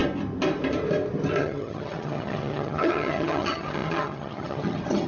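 Metal lid taken off an aluminium cooking pot, with a series of clinks, knocks and scrapes of metal on metal, as the boiled vegetables inside are checked for doneness. One clink about three seconds in rings briefly.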